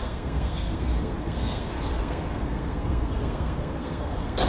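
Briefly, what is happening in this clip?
Outdoor street ambience.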